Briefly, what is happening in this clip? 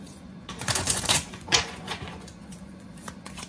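A thick deck of large tarot-style cards shuffled by hand.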